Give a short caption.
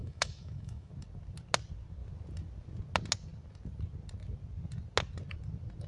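Bonfire of dry twigs and brushwood crackling, with scattered sharp pops, about five loud ones, over a low steady rumble.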